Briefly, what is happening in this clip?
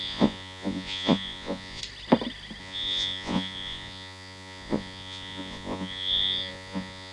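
Scattered sharp knocks and taps at irregular intervals.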